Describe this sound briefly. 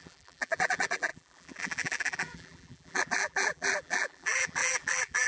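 Duck and goose calling.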